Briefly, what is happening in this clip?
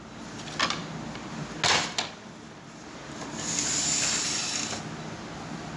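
China plates and cups being handled and set down.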